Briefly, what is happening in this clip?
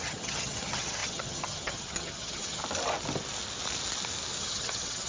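Hamburger patties and green onions sizzling in a frying pan over an open campfire, a steady hiss dotted with frequent sharp pops and crackles.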